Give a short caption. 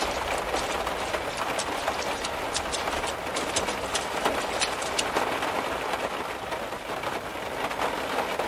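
Rain and running floodwater.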